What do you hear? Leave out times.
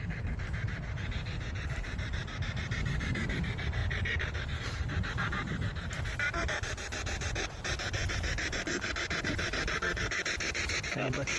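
Spirit box scanning radio stations, giving a steady rush of choppy static.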